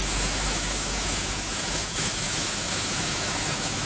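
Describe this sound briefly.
Gravity-feed air spray gun hissing steadily as it sprays paint onto a car body.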